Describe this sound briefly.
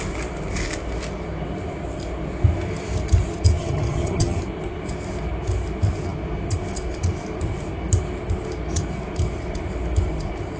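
Rubber brayer rolled back and forth over a gel printing plate to spread red paint, with many small clicks and taps as it is run, set down and lifted. A steady low hum runs beneath.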